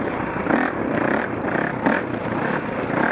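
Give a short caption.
Dirt bike engine being ridden along a rocky single-track trail, its pitch constantly rising and falling as the throttle is worked on and off. Now and then a sharp knock or clatter from the bike over rocks and roots.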